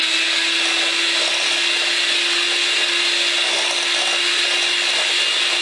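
Handheld electric mixer running steadily, its beaters whipping eggs and brown sugar in a glass bowl, with an even motor whine.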